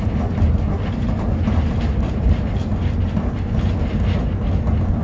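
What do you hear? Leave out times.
Road noise inside a moving car at speed: a steady low rumble of tyres on asphalt and engine drone.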